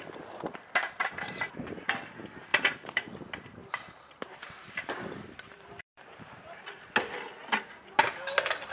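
Freestyle scooter wheels rolling on concrete, with many sharp clacks as the deck and wheels slap down on landings and tricks. The sound breaks off briefly about five and a half seconds in and then goes on with more clacks.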